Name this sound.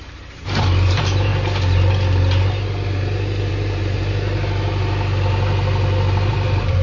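diesel engine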